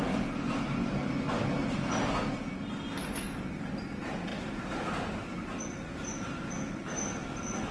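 Factory machinery running, a steady low rumble with a rhythmic clatter a little more than once a second that eases off about two and a half seconds in. Short high-pitched chirps repeat through the second half.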